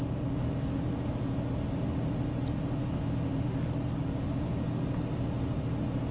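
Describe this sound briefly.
Engine running steadily at idle, a constant low drone, with about five sharp metallic clinks of steel tools striking the rail and joint bolts scattered through it.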